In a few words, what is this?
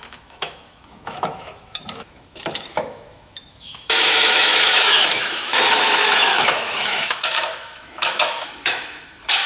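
drill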